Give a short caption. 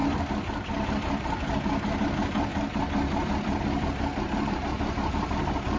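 Rear-mounted diesel engine of a Mercedes bus motorhome idling steadily just after a cold start at about −8 °C, with an ugly-sounding rumble.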